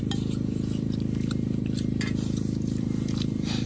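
A running motor giving a steady low drone with a fast, even pulse, with scattered faint clicks over it.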